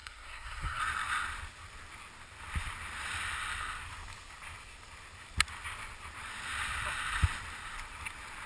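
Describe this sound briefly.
Skis turning through deep powder snow.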